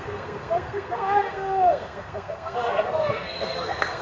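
Distant shouts and calls of footballers during play, two short bursts of shouting over steady outdoor background noise, no clear words.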